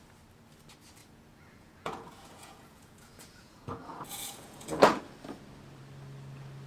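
Knocks and clatter of a Concept2 rowing machine being wheeled and its rail lowered onto a concrete floor, with several sharp knocks and the loudest one about four and a half seconds in. A low steady hum follows before the sound cuts off.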